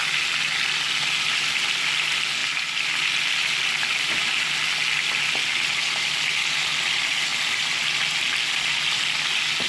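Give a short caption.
Skinless chicken pieces sizzling in hot oil in a pot as they begin to sauté: a steady frying hiss.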